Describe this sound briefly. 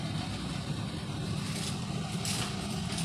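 A steady low hum runs under a light sizzle of chopped onion and dried herbs frying in butter in a kadai.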